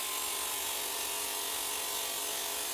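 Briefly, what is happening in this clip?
Donatoni JET 525 CNC bridge saw's diamond blade cutting through a stone slab with water cooling. It makes a steady, loud, hissing grind with a faint whine running through it.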